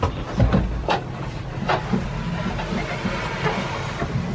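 Irregular light knocks and clicks of footsteps and camera handling while moving about inside a yacht's cabin, over a low steady hum.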